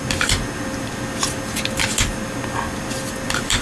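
Magic: The Gathering trading cards being flipped through by hand, one at a time: faint light snaps as each card is slid to the back of the stack, the sharpest about half a second, two seconds and three and a half seconds in.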